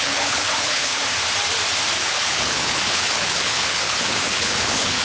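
Steady, even hiss with faint murmuring voices in the background.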